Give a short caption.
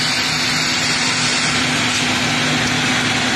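Automatic buffing machine running, its rotating wheel polishing a stainless steel tea kettle pressed against it by a robot arm: a loud, steady rushing noise with a low hum under it, changing in character several times.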